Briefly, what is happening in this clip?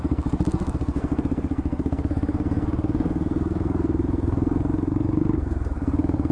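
Bajaj Pulsar NS200's single-cylinder engine running steadily at low speed as the motorcycle rides over a rough gravel track.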